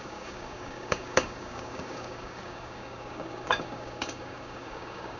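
A few sharp clinks of a utensil against a glass mixing bowl as a thick sauce is stirred, the loudest about one and a half seconds in, over a faint steady hum.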